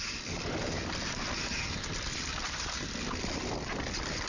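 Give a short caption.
Steady rush of wind on an action camera's microphone, with the tyres crunching over dirt and rocks and the mountain bike rattling and knocking as it descends a rocky downhill trail.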